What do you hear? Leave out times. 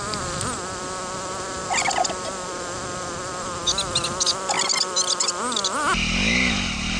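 Adventure motorcycle engine running while riding on a gravel track, its note wavering with the throttle, with scattered sharp clicks.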